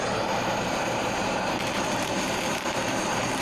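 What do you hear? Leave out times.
Handheld kitchen blowtorch burning with a steady hiss as it sears skin-on fish fillets (aburi), the flame flaring yellow where oil renders out of the fish skin.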